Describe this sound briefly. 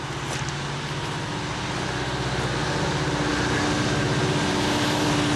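Eastbound Norfolk Southern freight train approaching and passing, led by an SD40E, a GP38-3 and an SD70M diesel-electric locomotive.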